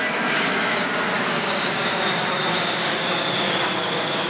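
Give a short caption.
Four Pratt & Whitney JT3D turbofan engines of a Boeing 707 passing low overhead: a loud, steady jet roar threaded with many whining tones that slowly fall in pitch.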